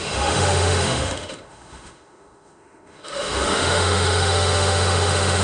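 JACK industrial lockstitch sewing machine stitching a seam in two steady runs, the first about a second long and the second about two and a half seconds, with a short pause between.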